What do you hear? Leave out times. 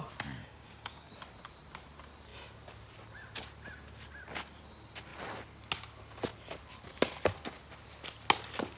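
Insects chirping steadily in the background.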